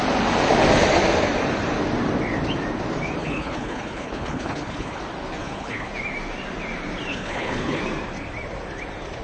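City street ambience: a broad swell of noise peaks about half a second in, then a run of short, high bird chirps through the middle.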